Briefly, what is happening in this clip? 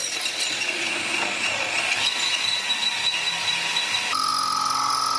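Milling machine spindle drilling a metal plate with a twist drill.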